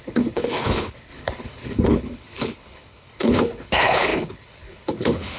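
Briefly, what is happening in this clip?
Handling noise: irregular bursts of rubbing and scraping, broken by several sharp clicks and knocks, as the unit and camera are moved about.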